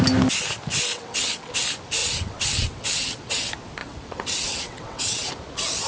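Aerosol spray can of bonding primer sprayed in about a dozen short hissing bursts, each under half a second, with brief pauses between them. A steady low hum cuts off just after the start.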